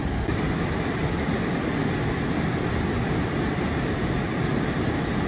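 Waterfall pouring down over rocks at close range: a steady rush of white water.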